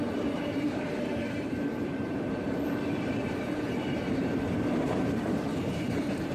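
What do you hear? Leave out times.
Freight train of autorack cars rolling steadily past at a grade crossing: a continuous rumble and clatter of steel wheels on the rails, with a faint high tone running through it.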